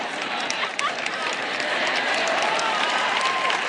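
Studio audience laughing and clapping in response to a joke: a steady, fairly quiet wash of crowd laughter and murmur with scattered hand claps.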